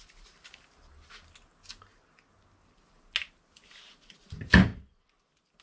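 Hand tools being handled during bike work: light clicks and taps, a sharp click, then one loud thunk about four and a half seconds in.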